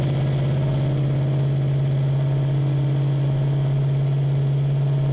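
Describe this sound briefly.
Race car engine running at a steady high pitch, heard from inside the cockpit.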